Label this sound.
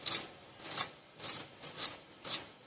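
crispy food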